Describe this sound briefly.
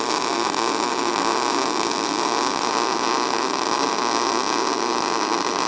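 MIG welding arc from an Everlast MIG140 running a fillet-weld bead.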